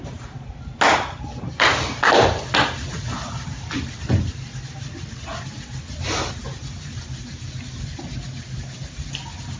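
About five sharp hand slaps in quick, uneven succession, palms patting on the body, then a soft breathy puff of an exhale a few seconds later.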